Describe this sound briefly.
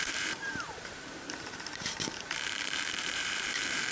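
Video camera handling and zoom noise.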